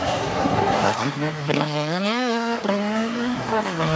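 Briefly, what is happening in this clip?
Mk2 Ford Escort rally car engine revving hard through a corner, its pitch climbing and dropping with the throttle and gear changes.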